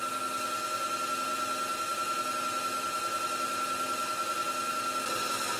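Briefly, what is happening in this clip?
Electric motor and spindle drive of a machine tool running at a constant speed, a steady hum with fixed tones.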